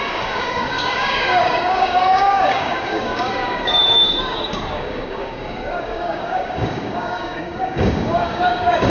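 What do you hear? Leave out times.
Echoing volleyball rally in a hardwood gym.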